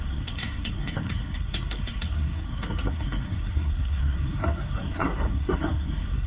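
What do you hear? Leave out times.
A metal spoon clinking and tapping against a ceramic baking dish, in scattered light knocks and short quick clusters, over a steady low hum.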